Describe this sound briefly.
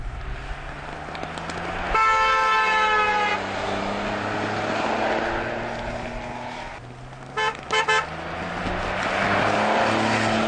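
Renault Clio V6 engine running hard through a slalom, its revs rising and falling repeatedly with throttle lifts and gear changes.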